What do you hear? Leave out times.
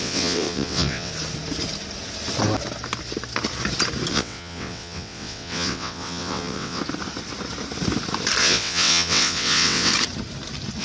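Rightline Gear side storage bag being handled and strapped to a Jeep's roll bar: scattered rustling of the bag's coated fabric, with light knocks and clicks from straps and clips.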